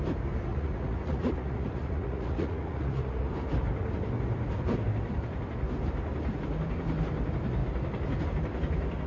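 Steady rumble of a moving train, with a few faint clicks.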